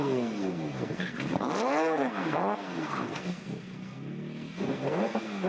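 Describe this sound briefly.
Rally car engines at full throttle, revving hard and dropping again and again through gear changes and lift-offs as the cars brake and accelerate through the corners.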